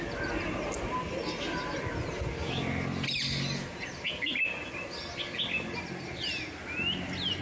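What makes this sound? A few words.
bird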